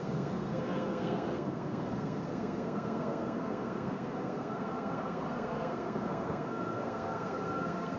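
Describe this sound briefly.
Jet engines of a Boeing 777-200ER airliner on landing approach.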